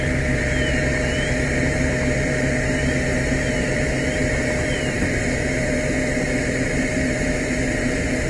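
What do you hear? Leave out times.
An engine running steadily at constant speed, a low even hum that holds one pitch throughout.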